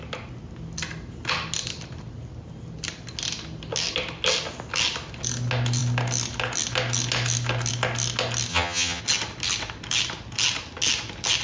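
Hand socket ratchet wrench clicking as bolts holding an outboard's fuel rail are tightened down. A few clicks at first, then a steady run of about two to three clicks a second from about four seconds in.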